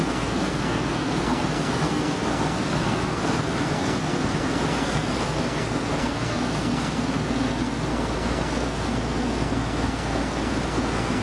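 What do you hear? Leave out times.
Steady drone of an inland vessel's engine with churning propeller wash.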